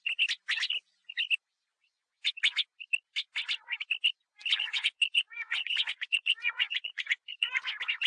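Common quail calling: quick clusters of high chirping notes, repeated over and over, with a short pause about two seconds in.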